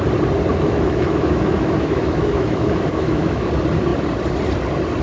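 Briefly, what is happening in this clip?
Steady low mechanical drone, like a running engine or motor, unchanging throughout.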